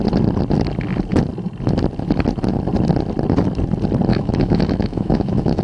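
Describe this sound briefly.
Wind buffeting and road rumble picked up by a bicycle-mounted action camera, with frequent small knocks and rattles throughout.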